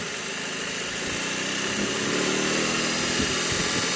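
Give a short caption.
BMW R18 Transcontinental's boxer-twin engine running under way, heard faintly with road and wind noise and a thin whine.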